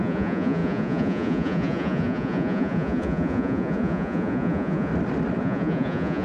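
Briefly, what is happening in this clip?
Steam locomotive running with a train, a steady rumble with rail clatter.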